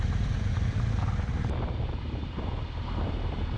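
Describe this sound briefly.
BMW R1200GS adventure motorcycles riding on gravel: steady engine rumble mixed with wind and road noise.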